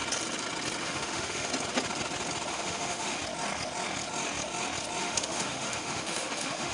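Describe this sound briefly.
A steady mechanical hum like an idling engine.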